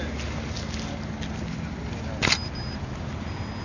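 Outdoor background noise with faint voices, and a single sharp click about two and a half seconds in.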